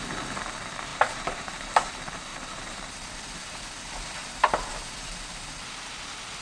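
Soy-sauce braising liquid bubbling at a rolling boil while a wooden spoon stirs the quail eggs in the pan. A few sharp knocks of the spoon come about a second in and one more about four seconds in.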